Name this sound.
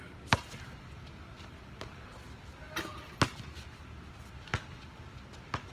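basketball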